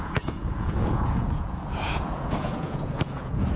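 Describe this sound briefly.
Wind buffeting the microphone in a steady low rumble, with a rubber basketball (Voit Super Dunk) bouncing on the hard court surface in a series of sharp slaps and knocks.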